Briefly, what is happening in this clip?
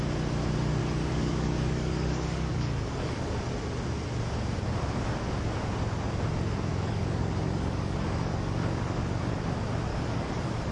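Motorcycle engine running under way, with a steady rush of wind over the camera.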